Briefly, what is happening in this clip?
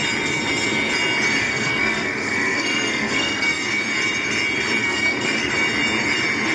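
Large hanging brass temple bell rung continuously during aarti, its strokes running together into a loud, unbroken metallic ringing with several high tones held steady.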